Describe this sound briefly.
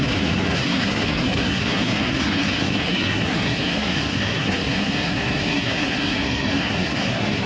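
Freight train boxcars rolling past, their steel wheels clattering over the rail joints. The sound slowly fades as the last cars go by.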